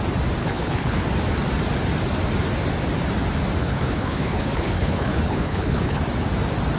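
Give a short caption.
Barron Falls in full flood: the steady, loud rush of a large volume of water pouring down the rock face into the gorge.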